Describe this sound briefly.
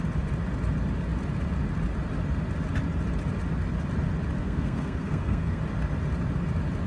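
Steady low rumble of an Airbus A380's Rolls-Royce Trent 900 engines at taxi thrust, heard inside the cabin over the wing as the airliner taxis.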